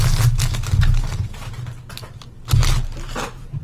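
Foil trading-card pack wrapper being torn open and crinkled by hand, dense crackling for the first second, then scattered crackles with one sharp one about three seconds in.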